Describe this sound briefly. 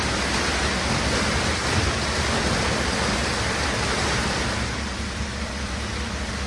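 Wet loose garbage pouring in a steady stream off a tipped truck dump body into a transfer-station pit: a continuous rushing hiss over the low, steady run of the truck's engine.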